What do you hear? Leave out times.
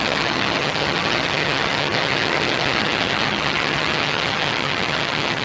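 Roar of the Iguazú Falls.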